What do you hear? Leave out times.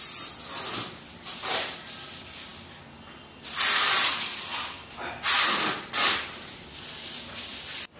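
Aluminium-framed glass sliding door panel being handled and fitted into its frame track.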